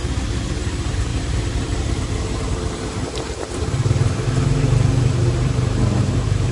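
A motor running with a low steady hum, louder from about three and a half seconds in.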